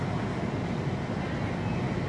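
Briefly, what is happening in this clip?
Steady grocery-store background noise: a constant low hum with faint steady tones over it, and voices in the background.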